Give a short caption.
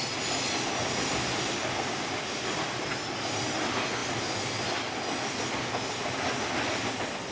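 Long container freight train rolling past: a loud, steady rumble of wagon wheels on the rails with a faint high wheel squeal.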